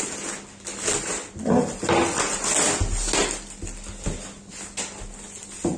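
Plastic packaging wrap being handled and pulled at, rustling and crackling in irregular bursts, the loudest crackles about one and a half to three seconds in.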